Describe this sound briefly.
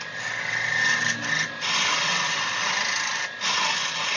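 A turning tool or abrasive scraping against wood spinning on a lathe: a steady rasping hiss with a faint steady whine, broken by many short gaps.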